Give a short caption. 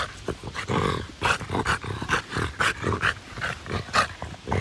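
French bulldog vocalising while teased with a stick.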